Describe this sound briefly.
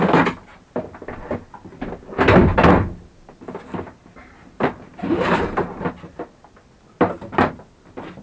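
Scattered clunks, knocks and plastic rustling of hand work at a boat's cabin counter.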